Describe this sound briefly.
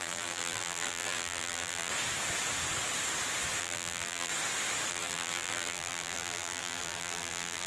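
Low rumble of a car driving along a flooded road, heard from inside the cabin.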